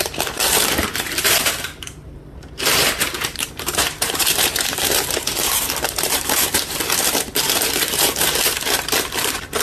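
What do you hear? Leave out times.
Clear plastic parts bags crinkling as they are handled and pulled open, a dense irregular crackle with a couple of brief pauses.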